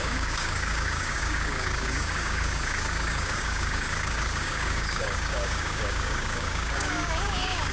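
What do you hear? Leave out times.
Vehicle engine idling with a low, steady rumble.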